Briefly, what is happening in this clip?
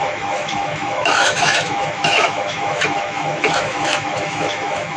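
Steel spoon stirring a dry, coarse ground masala in a bowl, with irregular scrapes and light clinks of the spoon against the bowl.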